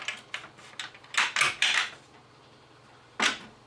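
Metal barrel bolt and wooden sliding-dovetail support leg of a folding outfeed table being worked to release and fold the table: a run of sharp clicks and clacks, with a loud cluster of about four a little over a second in and one more knock near the end.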